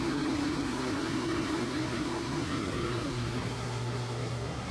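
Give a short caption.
Steady mechanical hum over outdoor background noise.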